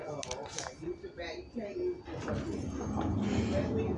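Indistinct voices talking, with two sharp clicks shortly after the start. About halfway in, an even rushing noise takes over.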